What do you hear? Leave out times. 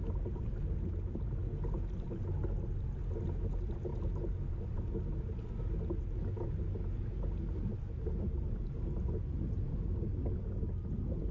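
Steady drone of a small motor pushing a fishing kayak along, a constant hum with a heavy low rumble of wind and water underneath.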